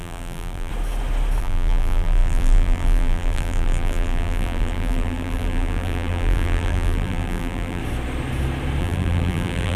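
Heavy truck's diesel engine running under way, with road noise. The engine note drops and changes about six and a half seconds in.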